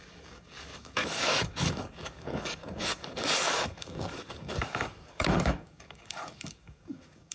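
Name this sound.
oven door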